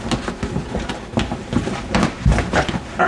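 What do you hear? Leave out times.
Hand puppets in a mock fight: a rapid, irregular run of thumps, knocks and scuffles as the fabric puppets bash against each other and nearby surfaces.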